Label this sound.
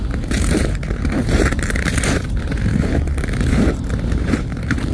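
footsteps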